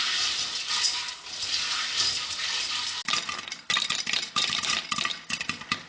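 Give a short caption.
Popcorn kernels frying in hot oil in a pan: a steady sizzle.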